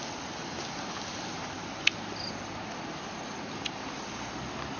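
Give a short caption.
Wood fire crackling under a pan of mushrooms simmering in sauce, with a handful of sharp pops over a steady hiss.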